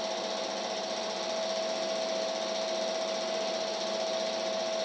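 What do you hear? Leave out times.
Steady mechanical whirring of a home-movie film projector running, with a constant hum.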